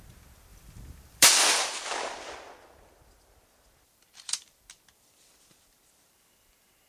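.204 Ruger bolt-action rifle firing a single shot, a sharp crack about one and a half seconds in that rings away over more than a second; the cartridge is a handload at the top of a maximum-safe-charge test. A low rumble comes before the shot, and a few faint sharp clicks follow about three seconds after it.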